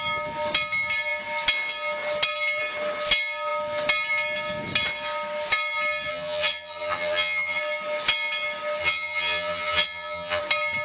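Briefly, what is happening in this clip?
Tweetsie Railroad steam locomotive No. 190 standing with steam up.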